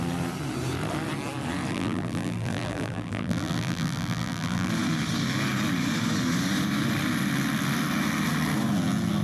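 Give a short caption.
Several motocross dirt bikes racing, their engines revving up and down in repeated rising and falling whines as riders work the throttle through corners and jumps. The mix of engines changes abruptly a few times at the cuts.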